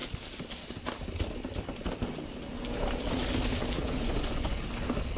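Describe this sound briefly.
Mountain bike riding over a trail covered in dry fallen leaves: tyres rolling and crunching through the leaves with rushing noise and scattered clicks and rattles from the bike.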